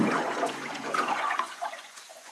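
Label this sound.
water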